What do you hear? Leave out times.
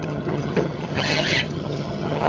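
A boat motor hums steadily while a spinning reel whirs as a hooked fish is played.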